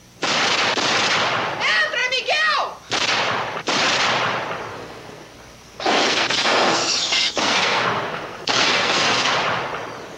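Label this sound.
gunshot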